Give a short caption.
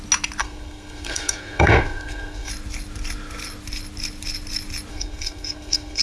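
Small metal parts clicking and rubbing as a nut is turned off the threaded shaft of a scooter throttle potentiometer by hand.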